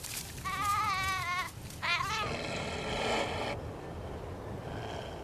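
Sheep bleating: a long, wavering bleat, then a short call running straight into a longer, rougher one.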